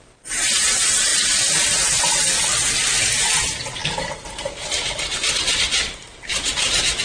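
Kitchen tap running into a bowl of potatoes as they are washed and scrubbed by hand. The water comes on suddenly about half a second in as a steady stream, turns uneven and splashy from about halfway, and stops shortly before the end.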